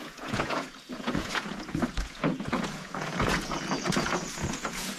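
Footsteps on loose rocks: an uneven run of knocks, clicks and scrapes as a person walks over boulders carrying a load.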